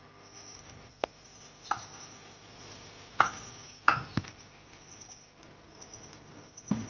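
Knife slicing a banana on a wooden cutting board: about six sharp, irregularly spaced knocks of the blade meeting the board, the loudest two a little past the middle.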